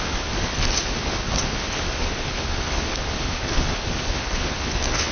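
Steady hiss from a trail camera's microphone, with a low rumble underneath and faint, irregular high ticks scattered through it.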